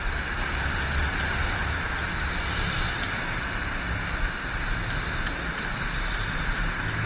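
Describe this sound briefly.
Steady traffic noise rumbling under a concrete road overpass, with an aerosol spray-paint can hissing at times as a red graffiti tag is painted onto the pillar.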